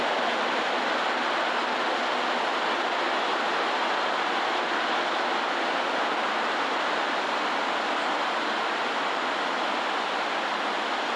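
Steady, even rushing noise with no distinct event.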